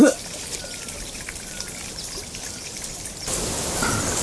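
Small stream trickling, faint, with a brief loud burst right at the start; about three and a half seconds in, a louder, steady hiss of running water comes in.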